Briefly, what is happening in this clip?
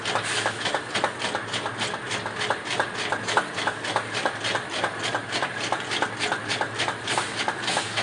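Plastic bottle-cap moulding machine running: a rapid, steady clatter of clicks over a constant low hum.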